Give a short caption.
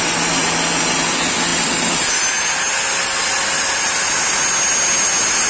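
Angle grinder with a thin cut-off disc cutting through a square steel box tube, running steadily with a high whine.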